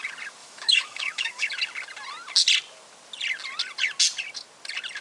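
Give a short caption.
Budgerigar chatter: a near-continuous run of quick, high chirps and warbles with short breaks.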